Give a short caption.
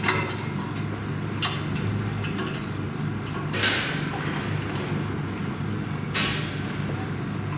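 Steady low hum of idling machinery at a rail work train.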